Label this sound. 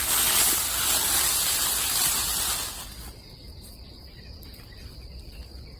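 hoe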